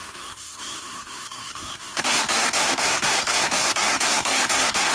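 Spirit box sweeping through radio stations, starting about two seconds in: steady radio static chopped by quick clicks, about six a second, as it scans. Before it there is only a faint hiss.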